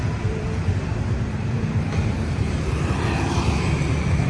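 Street traffic: a steady low hum of motorbike and car engines running.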